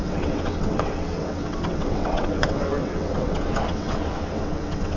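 Typing on a laptop keyboard: a quick, irregular run of key clicks over a steady low hum.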